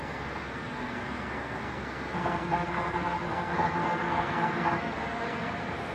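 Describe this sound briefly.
Steady road and engine noise of a car driving through a road tunnel, heard from inside the cabin.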